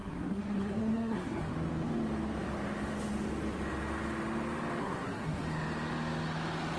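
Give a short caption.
Road traffic: buses, cars and a truck passing with their engines running.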